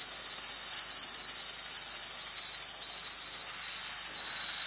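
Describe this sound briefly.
Pressure-washer jet spraying onto brick steps.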